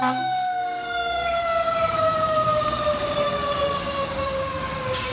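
Fire engine's siren winding down in one long, slowly falling tone, over the low rumble of the truck. A short horn blast sounds right at the start, and there is a brief hiss near the end.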